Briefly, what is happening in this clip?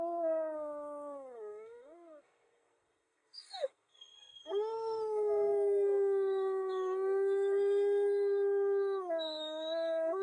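Wolfdogs howling.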